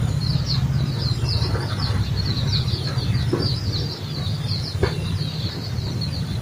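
Many young chicks peeping in a rapid, continuous chorus over a low steady hum, with two short clicks about three and a half and five seconds in.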